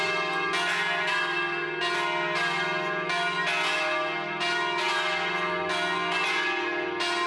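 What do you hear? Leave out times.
Three large Paccard church bells (E-flat, F and G, cast 1958) swinging together in full peal, ringing for mass.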